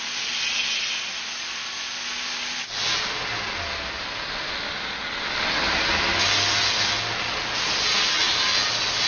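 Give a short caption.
Angle grinder with a diamond disc cutting and grinding the edge of a black granite slab: a high, hissing grind over the motor's hum, in several long stretches with short pauses between.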